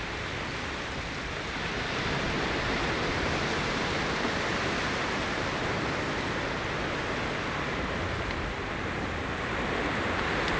Shihlang Diving Area, Lüdao Township - Diving Area
On the coast, Sound of the waves
Zoom H2n MS +XY
Lüdao Township, Taitung County, Taiwan